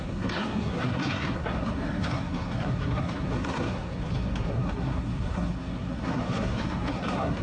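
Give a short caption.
Two Sumitomo SH210 hydraulic excavators running steadily, with repeated irregular clanks and scrapes from their steel buckets digging laterite gravel and loading a dump truck.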